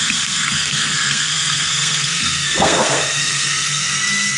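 Cordless drill running steadily with a 5 mm bit cutting through the first wall of a solar panel's aluminium frame, with a brief harsher grinding burst about two and a half seconds in.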